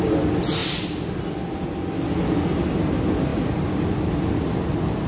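Steady low rumble of a train in motion, heard from on board, with a short sharp hiss just under a second in.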